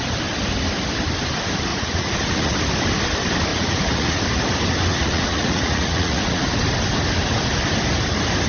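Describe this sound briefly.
Steady roar of a large waterfall, an even rushing noise heaviest in the low end.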